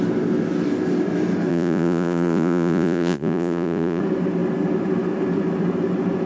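Cosori air fryer's fan running steadily as it preheats, spinning up in the first half-second. A split-second break in the sound about three and a half seconds in.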